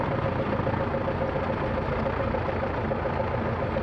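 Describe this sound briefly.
Single-engine light aircraft's piston engine idling at low rpm while the plane taxis slowly, its propeller turning. A steady low rumble with a constant hum, unchanging throughout.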